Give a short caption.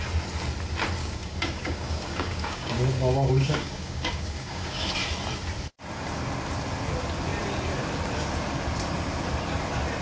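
Mutton karahi and sliced onions sizzling as they fry in oil on a gas stove.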